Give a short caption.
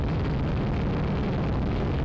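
Syma X5C quadcopter's four small coreless motors and propellers whirring loudly, heard through the drone's own onboard camera microphone. A steady hum sits over a dense rushing noise.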